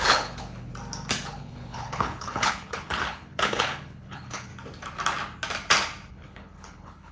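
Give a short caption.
Clear plastic blister tray crackling as piston cups are popped out of it by hand, with small parts clicking as they are set down on a wooden table.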